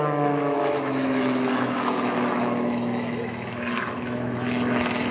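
Boeing Stearman biplane's radial engine and propeller running in flight. The engine note falls in pitch over the first second or two, then holds steady.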